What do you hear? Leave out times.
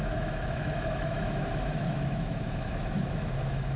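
Harley-Davidson Dyna Low Rider's V-twin engine running steadily under way. Its pitch rises and falls a little as the bike speeds up on a short straight and slows for the corners, over a constant rush of wind and road noise.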